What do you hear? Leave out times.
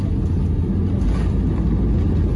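Cabin noise of a jet airliner landing: a steady loud rumble of engines and airflow.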